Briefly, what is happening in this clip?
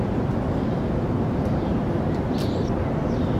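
Steady city background noise, a dense even hum with no breaks, with a few faint short high chirps that fall in pitch scattered through it.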